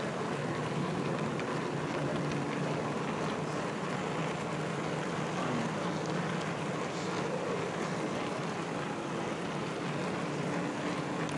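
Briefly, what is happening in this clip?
Steady rolling rumble of an HO-scale model train car running along the rails, picked up by a microphone riding on the car itself.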